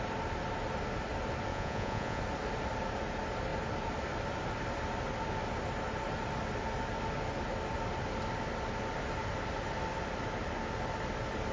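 Cruise ferry under way, heard on the open deck: a steady, unbroken rush of ship machinery and ventilation, with a constant mid-pitched hum running through it.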